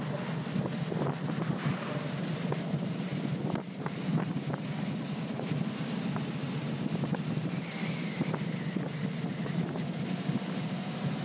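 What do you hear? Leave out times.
Harley-Davidson touring motorcycle's V-twin engine running steadily while cruising, with wind rushing over the helmet-mounted microphone.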